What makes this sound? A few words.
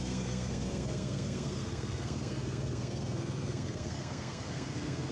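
engine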